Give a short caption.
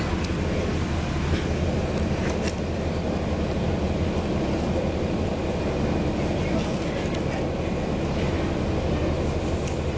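Cummins ISL inline-six diesel engine of a 2011 NABI 416.15 transit bus running, heard from the rear seats inside the cabin as a steady, loud low drone, with a few light clicks from the bus interior.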